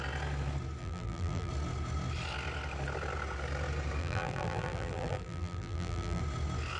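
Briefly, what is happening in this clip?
Woodstar SD16 scroll saw running, its reciprocating blade cutting through a wooden board with a steady low hum and buzz that dips briefly now and then as the cut turns.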